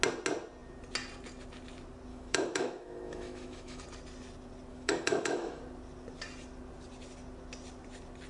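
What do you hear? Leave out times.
Rubber spatula scraping meringue out of a stainless steel mixing bowl.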